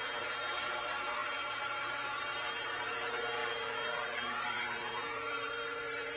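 Electric 470-size scale RC helicopter, a JCZK Schweizer 300C, running its brushless motor and rotors with a steady high-pitched whine. It keeps running as the model comes down low and settles onto the ground.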